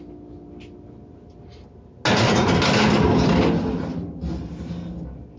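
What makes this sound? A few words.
oven door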